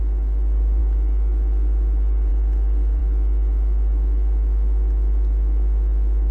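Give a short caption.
Steady low hum with faint steady tones above it, no speech.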